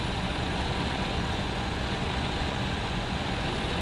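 A 1988 Chevrolet Suburban's engine idling steadily.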